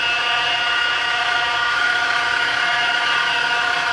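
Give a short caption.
Sieg X1 mini mill running, its cutter milling the top face of a solid steel block as the table is fed by hand: a steady motor whine over cutting noise.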